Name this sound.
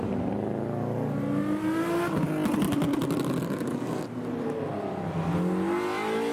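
car engine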